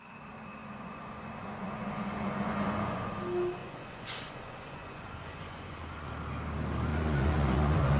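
City bus engine running at a stop, with one short sharp sound about four and a half seconds in, then growing louder as the bus pulls away near the end.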